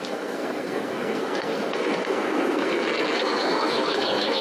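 Miniature ride-on railway train running along the track: a steady rumble of wheels on rail that grows louder, with a few sharp clicks. A bird sings a fast trill of high chirps from about three seconds in.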